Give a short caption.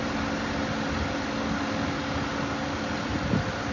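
Scania 124GB truck's diesel engine running steadily, powering the loader crane's hydraulics while the boom is folded in, with a steady hum throughout.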